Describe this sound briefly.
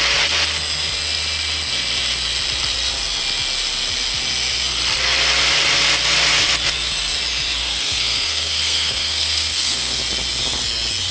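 Angle grinder cutting off the protruding tips of bolts.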